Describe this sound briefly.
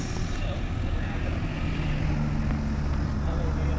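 Rushing water of the Neelam River rapids, a steady hiss.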